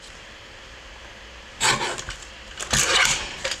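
A small sliding-blade paper trimmer cutting a thin strip off cardstock, the blade drawn along the rail in two short passes about a second apart.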